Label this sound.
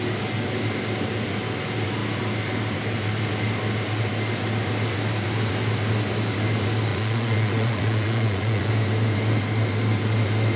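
hum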